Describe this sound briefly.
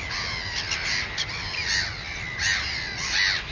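Many wetland birds calling over one another in a dense morning chorus.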